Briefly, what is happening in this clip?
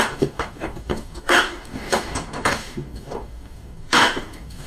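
Sharp plastic-and-metal clicks and clacks as the metal latches of a DeWalt plastic tool case are snapped and the case is handled: a dozen or so separate snaps.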